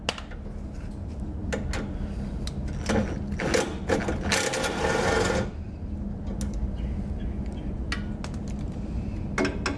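Hand ratchet clicking in short runs as it works a tight lower radiator support bolt on an extension. A louder, denser rattle of about a second comes near the middle.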